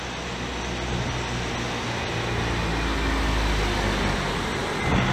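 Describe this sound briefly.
Mercedes-Benz Sprinter 316 CDI pickup's diesel engine running as the van drives past, with tyre noise on brick paving, growing louder as it approaches.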